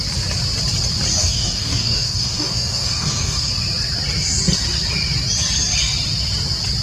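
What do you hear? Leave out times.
Insects droning steadily at one high pitch, over a steady low rumble.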